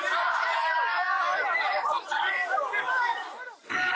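A group of young people shouting and talking excitedly over one another, with a brief lull just before the end.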